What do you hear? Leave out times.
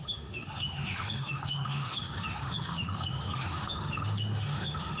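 Birds chirping over a steady rush of running water.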